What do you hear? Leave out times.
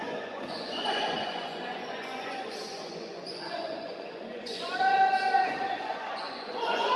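Basketball game in a large gym: a basketball bouncing on the court amid sharp knocks, with shouts from players and onlookers echoing through the hall.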